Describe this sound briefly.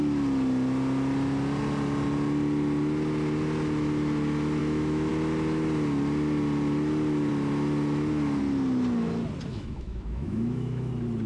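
Engine of an FJ40-based off-road buggy, heard from inside the vehicle, driving under changing throttle.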